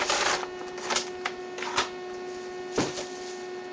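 Plastic action-figure packaging being handled and pulled apart: a crinkling rustle just after the start, then three sharp plastic clicks about a second apart. A steady hum runs underneath.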